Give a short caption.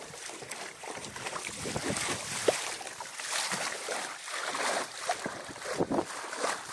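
Water splashing and lapping irregularly against the hull of a small sailing dinghy under way in choppy sea, with wind buffeting the microphone.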